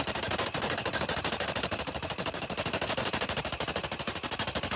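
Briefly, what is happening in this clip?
Harbor Freight jackhammer in a custom pounding rig, hammering rapidly and without pause on a black ash log that is fed beneath it. The pounding crushes the earlywood between the growth rings so the wood can be peeled into basket splint.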